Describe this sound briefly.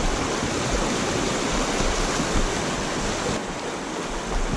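Shallow river water rushing over rocks around a kayak, with wind noise on the camera microphone.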